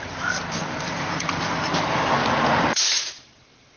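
Rustling and rubbing of styrofoam packing and plastic wrap being handled. A short, louder rustle about three seconds in, then the sound cuts off abruptly.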